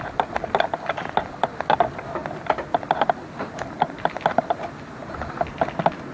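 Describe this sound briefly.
Footsteps: a quick, irregular run of light clicks and crunches.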